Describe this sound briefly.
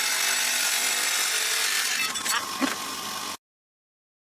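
Electric water-cooled tile saw cutting a ceramic tile. The motor runs.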